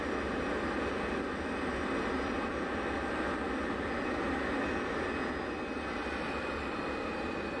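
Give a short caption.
Boeing 747SP's jet engines running at taxi idle: a steady rush with a high whine.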